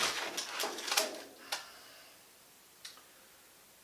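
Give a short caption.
Steel tape measure being pulled out and handled against metal.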